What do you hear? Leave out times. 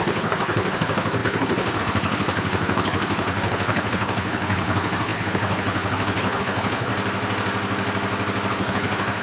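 Kawasaki Ninja 650's parallel-twin engine being started.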